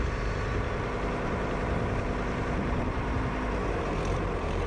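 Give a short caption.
Heavy farm machine's diesel engine running steadily, its note shifting several times.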